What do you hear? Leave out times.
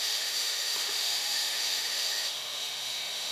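Steady mechanical whir with a high whine from a motor-driven kinetic sculpture mechanism working, with a few faint clicks.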